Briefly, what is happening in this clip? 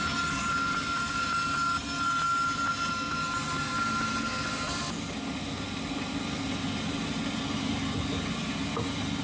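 Bandsaw running and ripping a yew log: a steady rasping saw noise with a thin whine that comes and goes.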